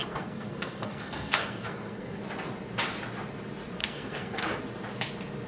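Scattered small clicks, scrapes and rustles of craft work at a table, with paper, pens and small supplies being handled, over a steady low room hum.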